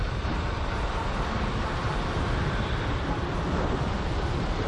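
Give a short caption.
Converted Honda Dream hybrid motorbike on the move, heard from the rider's seat.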